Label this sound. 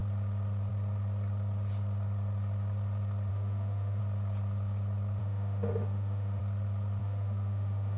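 friction tester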